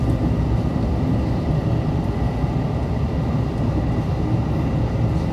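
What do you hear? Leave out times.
JR Central 313 series electric train running, heard from inside the carriage: a steady rumble of wheels on rails.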